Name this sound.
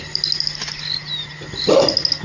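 wild animals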